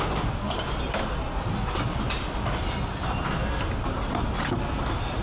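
Cigar factory rolling floor: a steady low rumble of room noise with scattered clicks and knocks from the workbenches, and a pair of louder knocks a little over three and a half seconds in.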